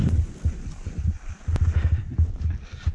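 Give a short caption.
Wind buffeting a ski camera's microphone during a downhill run, a low rumbling rush that swells and fades, with skis hissing and scraping over the snow in the louder surges.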